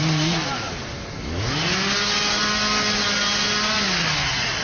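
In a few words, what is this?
vehicle engine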